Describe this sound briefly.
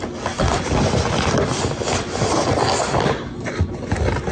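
Scissors cutting open a padded paper mailer in irregular snips, with the envelope crinkling as it is turned and handled.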